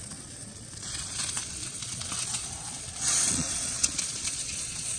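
Jerk chicken sizzling on the grate of an oil-drum grill over the fire, with fat crackling and popping in small ticks. A louder rush of hiss swells briefly about three seconds in.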